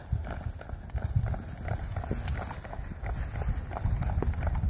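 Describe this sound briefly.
A thoroughbred horse's hoofbeats on grass as it is ridden past: a run of soft, uneven thuds.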